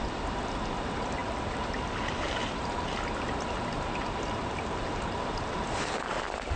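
Glacial meltwater running steadily, with a faint steady high tone under it. A few short knocks come near the end.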